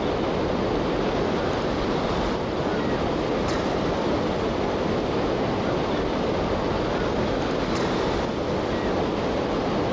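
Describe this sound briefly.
Steady rushing noise of wind and choppy water, as in a storm over open water.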